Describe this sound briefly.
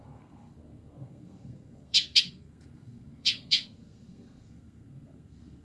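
Female common tailorbird calling for her mate.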